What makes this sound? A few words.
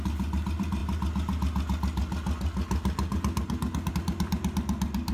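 motorcycle engine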